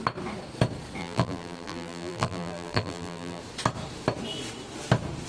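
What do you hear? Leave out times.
Heavy butcher's cleaver chopping through goat ribs and bone on a wooden chopping block.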